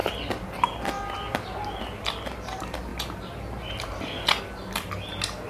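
Close-up mouth sounds of eating a chocolate-coated ice cream bar: wet bites, slurps and lip smacks, heard as a run of short sharp clicks and squeaks.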